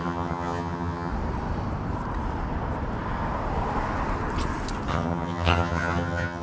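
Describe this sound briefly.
Steady rumble of road traffic on the bridge.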